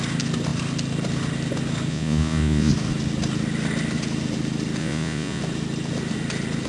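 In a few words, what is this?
horse hooves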